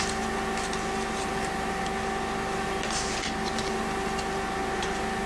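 A few faint, scattered clicks and light handling noise from fingers lifting and turning the plastic chassis and circuit board of a small portable cassette player, over a steady hum.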